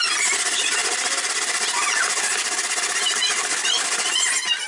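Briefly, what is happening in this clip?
Fast back-and-forth scrubbing of a rusty steel knife blade with a scrubbing pad in soapy water.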